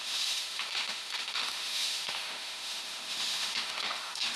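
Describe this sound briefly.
DIY maggot sifter prop in action: a mass of small dry pieces rattling and skittering against each other and the sifter, making a steady dense crackle with louder clicks scattered irregularly throughout.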